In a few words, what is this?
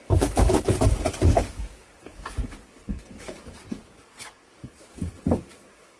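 rustling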